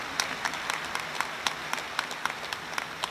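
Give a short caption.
Audience applause.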